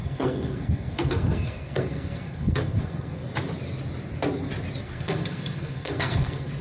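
Footsteps climbing metal boarding stairs, a sharp knock at each step a little more than once a second. Faint bird chirps are heard behind them.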